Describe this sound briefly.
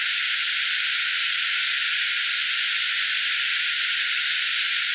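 Radio static.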